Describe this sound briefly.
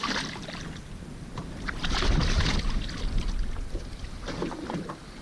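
A hooked striped bass splashing and thrashing at the water's surface beside a small boat as it is reeled in: a run of separate splashes.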